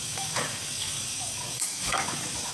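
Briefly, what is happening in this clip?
Hand tools clinking against steel suspension parts as a ball-joint castle nut is turned and a cotter pin is fitted with pliers.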